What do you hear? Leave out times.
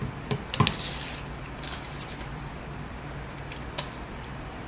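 A bar's foil-and-paper wrapper being handled and opened.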